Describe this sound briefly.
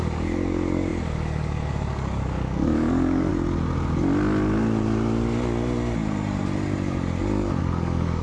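Dirt bike engine revving hard and shifting through the gears, its pitch rising and falling again and again.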